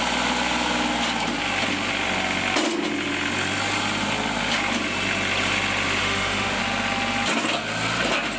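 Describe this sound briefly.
Kubota L3130 tractor's diesel engine running just after starting.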